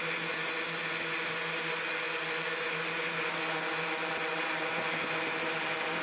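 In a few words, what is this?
drone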